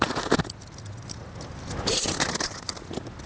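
Hands handling small pieces of backpacking gear: crinkly rustling with scattered small clicks and taps, and a louder rustle a little past halfway.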